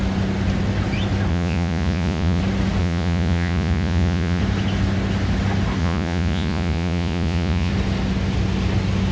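A rail maintenance-of-way ballast-cleaning machine rolling past: loud, steady diesel drone with a constant low hum, mixed with the rumble of its wheels and machinery on the track.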